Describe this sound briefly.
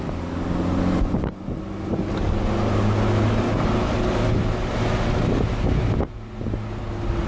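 1972 Alfa Romeo Spider 1600's twin-cam four-cylinder engine pulling along the road, its revs climbing and falling back several times through the gears. Wind buffets the microphone in the open car.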